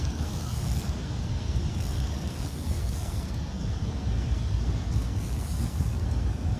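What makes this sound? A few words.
road traffic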